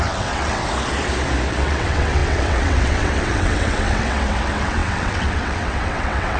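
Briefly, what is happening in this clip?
Street traffic on a wet road.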